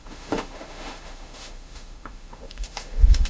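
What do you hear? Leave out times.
Foil wrapper of a trading-card pack being torn open and crinkled in irregular bursts.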